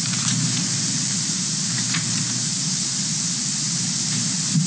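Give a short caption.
Steady hiss with a low hum beneath it and a few faint clicks, with no speech. This is the noise floor of the room's playback and broadcast feed as the victims' video begins.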